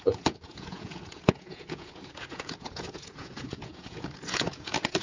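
Handling of a cardboard box and its white polystyrene foam packing as the box is opened by hand: scattered rustling and scraping with a few sharp taps, the loudest about one and a half seconds in.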